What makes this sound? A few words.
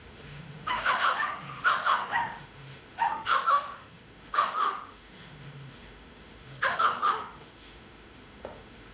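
dog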